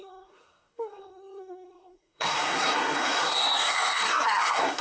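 Two howls, each falling slightly in pitch: the first fades just after the start and a shorter second one follows about a second in. At about two and a half seconds a much louder, dense rushing noise with a low hum and a gliding whine cuts in suddenly and runs on.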